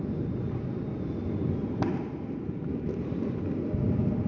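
A single sharp firework bang about two seconds in, over a steady low rumble.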